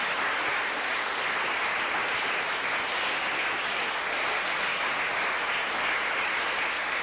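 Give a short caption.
Audience applauding, a steady, sustained clapping that holds at the same level throughout.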